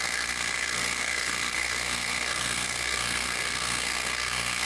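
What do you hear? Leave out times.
Hilti brushless 1/2-inch cordless impact wrench hammering steadily as it drives an 8-inch TimberLOK screw into a wooden log.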